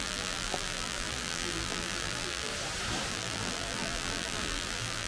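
Steady hiss of rushing water, even and unbroken, with a single light click about half a second in.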